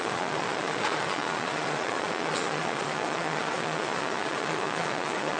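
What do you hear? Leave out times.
Steady rushing and trickling of water from a reef aquarium's circulation, over a constant low hum.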